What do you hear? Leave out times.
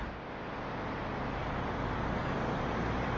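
Steady city road traffic noise with a low rumble.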